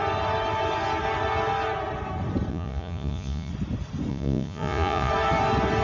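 CSX freight train's locomotive air horn sounding as it approaches: one blast that breaks off about two seconds in, then a second blast starting about two seconds later. A steady low rumble of the train runs underneath.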